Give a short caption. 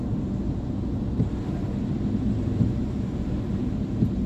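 Steady low rumble of a car driving on a wet road, heard from inside the cabin: engine and tyre noise.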